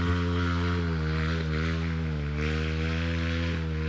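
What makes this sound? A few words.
motorcycle engine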